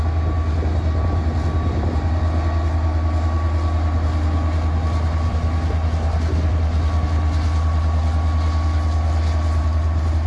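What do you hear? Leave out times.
Kansas City Southern diesel freight locomotive and its tank cars passing: a loud, steady low engine rumble with wheels running on the rails.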